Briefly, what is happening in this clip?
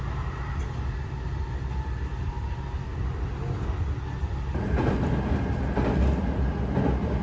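Running noise of a Japanese local electric train heard from inside the carriage.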